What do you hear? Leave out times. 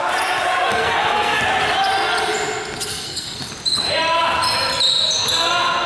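Indoor basketball game in a large, echoing gym: players' voices calling out over the ball bouncing on the hardwood floor.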